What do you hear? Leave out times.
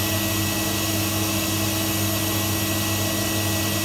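Numatic Henry cylinder vacuum cleaner running steadily.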